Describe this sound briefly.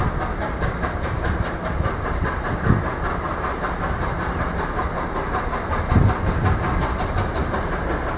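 LNER Peppercorn A1 Pacific steam locomotive 60163 Tornado approaching under steam with a train, its exhaust beats and hiss of steam growing louder, with wheels clicking over the rails.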